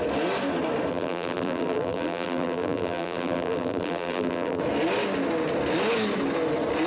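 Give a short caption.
Ford Cosworth DFV 3.0-litre V8 of a Tyrrell P34 running at a fast idle during warm-up, its pitch rising and falling in a steady rhythm as the throttle is worked.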